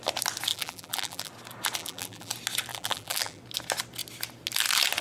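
A foil trading-card pack crinkling in the hands as it is worked open, at first as scattered light crackles, then a louder spell of crinkling near the end.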